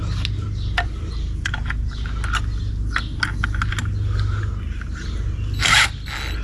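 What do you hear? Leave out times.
Cordless drill driving the screws down on a sand filter's multiport valve cover.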